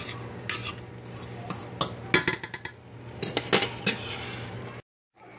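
Metal serving fork clinking and scraping against a stainless steel pan while wilted spinach is stirred, in irregular taps and clicks.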